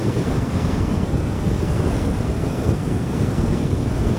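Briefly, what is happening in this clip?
Car travelling at highway speed: a steady low rush of tyre and wind noise.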